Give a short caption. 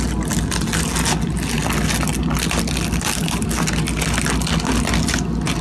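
Clear plastic pizza wrapping crinkling in short, scattered crackles as it is handled and pulled back from a pizza, over a low steady hum.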